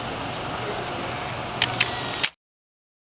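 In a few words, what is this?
street noise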